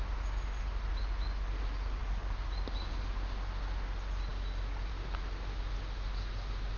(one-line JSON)
{"title": "road to dasbourg, haaptstrooss, traffic", "date": "2011-09-17 19:17:00", "description": "on the road to Dasbourg at a parking lot. The sound of the river Our and traffic echoing in the valley. Passing by on the street some cars and two motorbikes.\nStraße nach Dasburg, Haaptstrooss, Verkehr\nAuf der Straße nach Dasburg auf einem Parkplatz. Das Geräusch vom Fluss Our und von Verkehr, der im Tal widerhallt. Auf der Straße fahren einige Autos und zwei Motorräder vorbei.\nroute en direction de Dasbourg, trafic\nSur une aire de stationnement de la route en direction de Dasbourg. Le son de la rivière Our et le trafic routier qui se répercute dans la vallée. Dans le fond, on entend des voitures et deux motos sur la route.", "latitude": "50.05", "longitude": "6.13", "altitude": "299", "timezone": "Europe/Luxembourg"}